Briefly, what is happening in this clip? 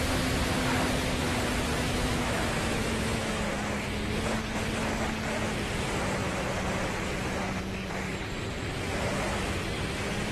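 Electric motor and propeller of a Flyzone Seawind RC plane in flight, heard from its onboard camera under loud rushing air on the microphone.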